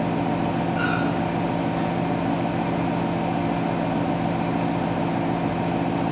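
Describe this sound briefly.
Steady low mechanical hum, an even drone that does not change.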